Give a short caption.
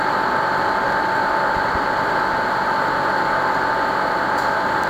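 Steady whirring hum with a constant high tone, unchanging throughout: machine-like background noise of the recording setup.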